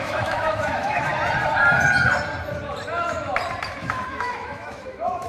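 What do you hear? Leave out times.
Indoor basketball game sound: the ball bouncing on the court amid players' and spectators' voices and calls, echoing in the hall.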